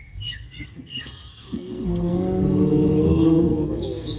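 A few short, high bird chirps, then a long drawn-out call holding a steady pitch for about two and a half seconds, the loudest sound.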